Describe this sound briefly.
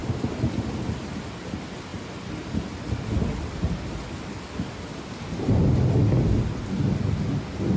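Rolling thunder.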